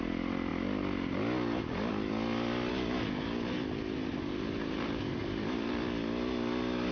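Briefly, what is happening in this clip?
Dirt bike engine running loud while it is ridden, its pitch rising and falling again and again as the throttle is opened and eased off.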